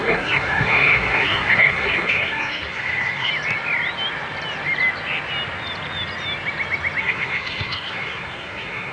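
Birds chirping and calling, faint, in a mix of short whistles and chirps, with a quick run of about ten repeated notes about six and a half seconds in.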